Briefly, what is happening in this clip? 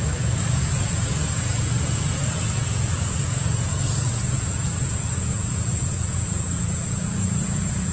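Insects, crickets by their sound, trilling: one steady high-pitched tone that runs on unbroken, over a low rumble.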